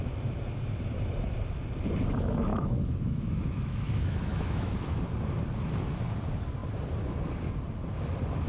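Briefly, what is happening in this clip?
Airflow buffeting the microphone of a pole-held camera on a tandem paraglider in flight: a loud rushing wind noise that rises and falls, with a few light knocks.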